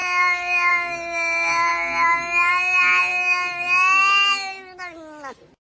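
A cat's single long, drawn-out meow held at a nearly steady pitch, falling away and stopping about five and a half seconds in.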